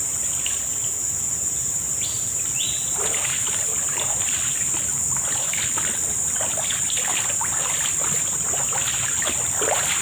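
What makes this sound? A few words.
wading footsteps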